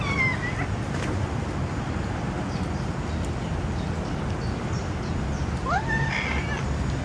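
Cat meowing twice: a short falling meow about half a second in, then a longer meow that rises and holds, near the end.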